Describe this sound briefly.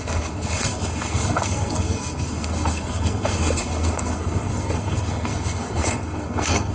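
Close-miked chewing of fried chicken: moist mouth clicks and small crunches.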